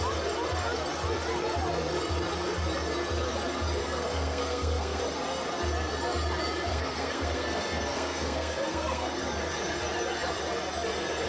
Castelo de Vide, Portugal
Chocalhada. Popular sound action were everyone uses bellsto make sounds throug the city.